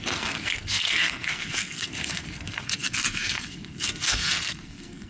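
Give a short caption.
A hand trowel digging into gravelly beach mud among barnacles and mussel shells.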